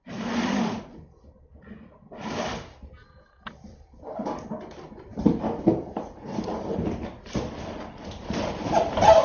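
A large cardboard box being handled on a wooden floor. There are two brief scraping slides of cardboard about a half and two and a half seconds in, then from about halfway a steady run of knocks, bumps and rustles as the box is opened and shifted.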